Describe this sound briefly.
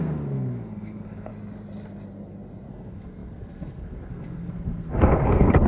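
Nissan GQ Patrol 4WD engine running under way through grass, heard close from a camera mounted on the vehicle. After a break the Patrol drives toward the camera on a gravel track.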